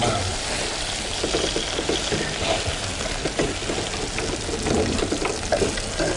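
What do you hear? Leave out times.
Food frying with a steady sizzle, and a few light knocks over it.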